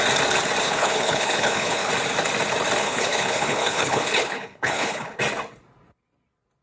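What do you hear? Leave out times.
Electric mini food chopper running, chopping nuts fine.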